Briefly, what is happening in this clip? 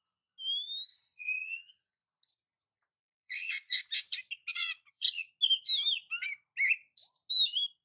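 Oriental magpie-robin singing: a run of short, rising whistled notes, often in pairs of a lower and a higher note.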